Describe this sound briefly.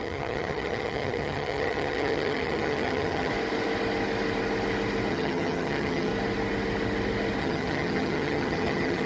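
Scania G490 truck engine running steadily while it drives the hydraulics of a Fassi F990 loader crane, with several steady humming tones over the engine.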